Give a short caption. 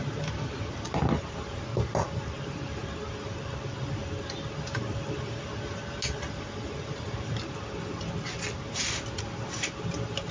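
Hand tools clicking and knocking against a laptop's metal hinge and plastic base while a hinge screw with a stripped plastic thread is worked loose, likely with pliers.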